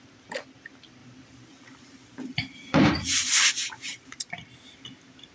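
A person taking a sip of beer from a glass: a short slurp about two and a half seconds in, then small mouth and lip clicks, over a faint steady hum.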